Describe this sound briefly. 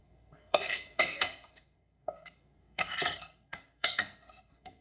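Metal slotted spoon scraping and knocking against a stainless steel pot while scooping out the last of the cooked cabbage.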